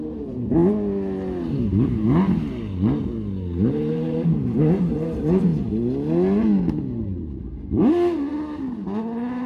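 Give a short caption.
Long-swingarm racing motorcycle's engine revved hard while drifting.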